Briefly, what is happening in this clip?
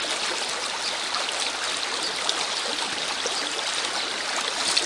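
Shallow river running over stones: a steady rushing babble of water, with a faint click now and then.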